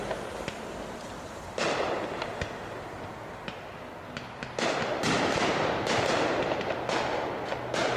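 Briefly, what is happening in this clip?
Aerial fireworks shells bursting one after another.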